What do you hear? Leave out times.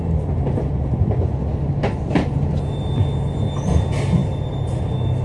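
Dennis Enviro500 MMC double-decker bus's engine and driveline running on the move, heard from inside the upper deck: a low rumble with a steady whine that steps up and down in pitch several times as the bus changes speed.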